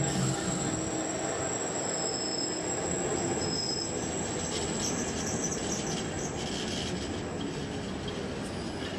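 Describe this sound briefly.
A Class 66 diesel-electric locomotive approaches with a steady high ringing from the rails.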